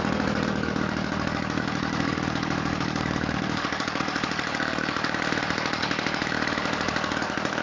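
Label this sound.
lawn mower engine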